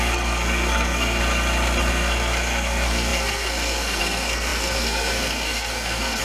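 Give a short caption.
Bench grinder running with a knotted wire wheel.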